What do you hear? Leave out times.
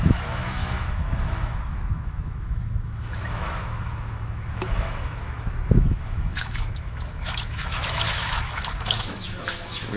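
Liquid sloshing and trickling in plastic buckets and a jug as they are handled.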